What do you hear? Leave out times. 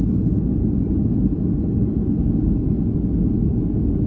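Steady low rumble in the cabin of a Boeing 757-300 taxiing, its engines running at taxi power.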